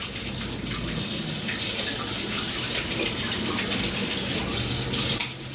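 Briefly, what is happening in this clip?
Kitchen sink faucet running steadily, water splashing over hands being washed in the sink.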